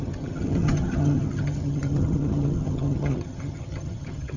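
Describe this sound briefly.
Hands handling a partly disassembled Samsung ML-1660 laser printer's plastic frame and sheet-metal side plate.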